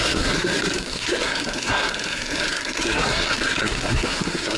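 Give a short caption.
Electric mountain bike ridden over a dirt forest trail: a steady rush of tyres rolling on the ground, with many small knocks and rattles from the bike over bumps.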